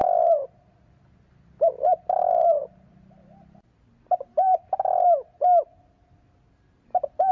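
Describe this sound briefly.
Spotted dove cooing.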